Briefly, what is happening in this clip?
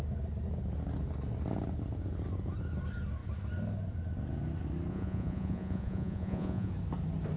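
Side-by-side UTV engine running under load, its pitch rising and falling with the throttle, with a few short knocks and clatter.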